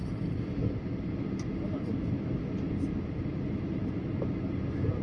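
Steady cabin noise of a Boeing 737-800 taxiing, its CFM56 engines at idle, a low even rumble with a faint steady hum, heard from inside the cabin.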